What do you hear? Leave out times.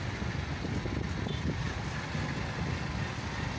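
Steady rumble of a moving road vehicle, with engine and road noise and uneven low buffeting.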